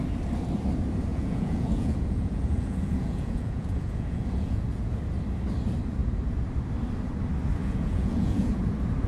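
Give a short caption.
Freight cars of a manifest train rolling past below: a steady rumble of steel wheels on rail with rail-joint clatter.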